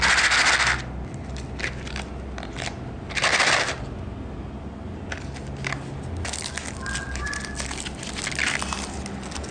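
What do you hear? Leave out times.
Plastic candy wrappers being crinkled and opened: sharp crackling rustles.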